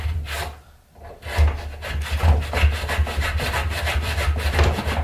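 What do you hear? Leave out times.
Hand tools working a wooden sword handle.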